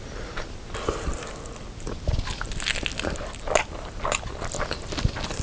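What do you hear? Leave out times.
A person chewing mouthfuls of rice and curry eaten by hand, with many irregular wet mouth clicks and crisp crunchy bites.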